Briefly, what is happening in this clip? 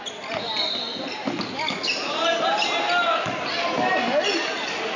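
A basketball being dribbled and bounced on a hardwood gym floor during a game, with players' and spectators' voices echoing in the large gym.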